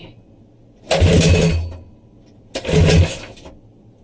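Predator 212 single-cylinder four-stroke engine on a minibike being pull-started twice. Each pull gives a burst of about a second of cranking and firing that dies away, so the engine is not yet catching and running.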